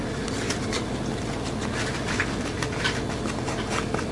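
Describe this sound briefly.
Light scattered taps and scrapes of a plastic spoon against a plastic mold tray as thick cookie batter is spooned into its wells, over a faint steady hum.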